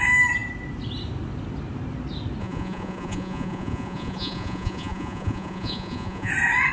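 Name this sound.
rooster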